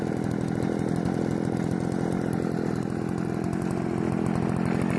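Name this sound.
chainsaw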